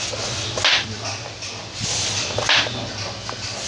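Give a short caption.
Plastic Slingpuck discs snapped by the board's elastic bands and clacking against the board's walls and each other.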